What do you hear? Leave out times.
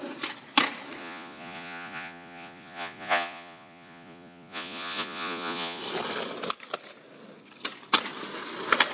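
Skateboard wheels rolling on concrete, broken by many sharp clacks of the board popping and landing.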